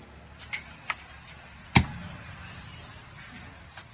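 Plastic engine-oil jug being opened by hand: a few small clicks as the cap and seal are worked, with one sharp knock about two seconds in.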